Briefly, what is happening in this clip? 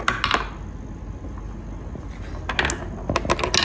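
Glass marbles rolling and clattering down the wooden ramps of a marble run.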